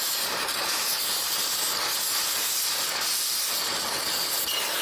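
Oxy-fuel torch flame hissing steadily as it heats crusty, rusted exhaust flange nuts to break them loose.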